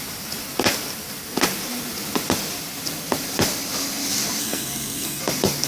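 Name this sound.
punch needle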